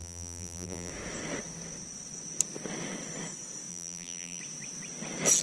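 Steady high-pitched insect trill over rural ambience, with a sharp click about two and a half seconds in and a short louder rattle near the end as the spinning reel is handled.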